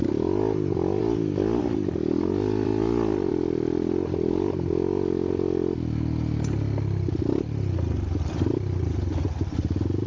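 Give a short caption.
Single-cylinder trail motorcycle engine heard from on board while riding a rough dirt track, its revs repeatedly climbing and dropping as the throttle is opened and closed, with the bike rattling over the bumps.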